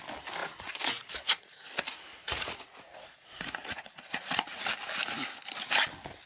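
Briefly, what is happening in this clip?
Cardboard box and plastic packaging being opened by hand.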